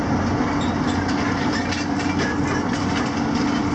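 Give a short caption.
Demolition excavators working: a JCB with a demolition grab tearing into a concrete building and a Hitachi 250 grabbing rubble. Their diesel engines and hydraulics run with a steady hum under constant crunching, cracking and clattering of broken concrete and debris.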